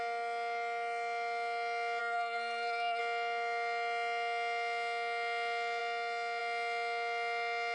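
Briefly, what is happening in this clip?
ACA SuperBanshee civil-defense siren sounding a loud, steady blast: a held chord of several tones with no rise or fall in pitch.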